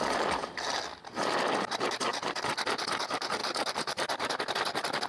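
Hand-powered food chopper spinning its blades through red onion and ginger in a plastic bowl, a rapid rattling whir. A short spin comes first, then a longer run that stops abruptly near the end.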